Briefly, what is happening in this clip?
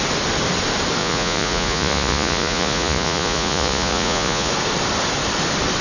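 Steady rush of flowing water, an even unbroken noise with no pauses or changes.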